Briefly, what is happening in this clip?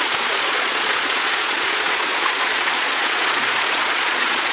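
Waterfall.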